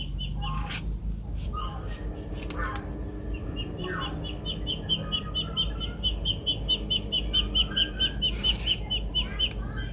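A bird calling in the background: runs of quick, high chirps, about five a second, briefly near the start and again for several seconds through the middle, with scattered clicks and scrapes from a serrated knife paring orange peel.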